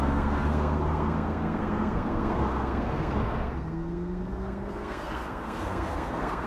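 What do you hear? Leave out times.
Audi A3 Sportback driving on a road, its engine note climbing in short rising sweeps as it accelerates, over tyre and road noise.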